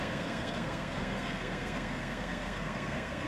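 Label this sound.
motor grader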